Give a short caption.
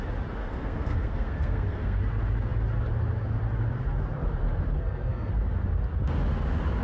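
City road traffic.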